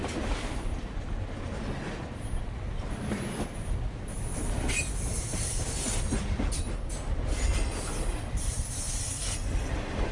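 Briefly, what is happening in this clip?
HO scale model trains running on the layout's track.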